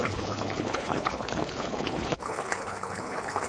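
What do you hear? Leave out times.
Thick fish curry bubbling in a nonstick pan on the stove, a steady crackle of bubbles popping through the sauce.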